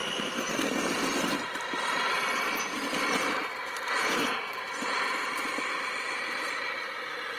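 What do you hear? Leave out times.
Radio-controlled scale construction models, a Liebherr tracked excavator and a Pegaso dump truck, working with a steady whine of electric motors and gears.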